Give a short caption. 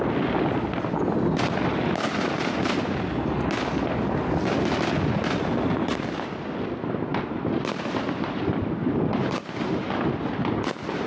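Aerial fireworks going off without a break: many sharp bangs close together over a dense, continuous crackle.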